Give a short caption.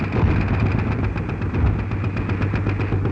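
Sustained rapid machine-gun fire mixed with gunshots.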